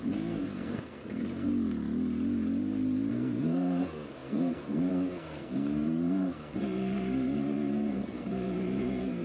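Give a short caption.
Beta Xtrainer 300 single-cylinder two-stroke dirt bike engine under way on a trail, its revs rising and falling with the throttle.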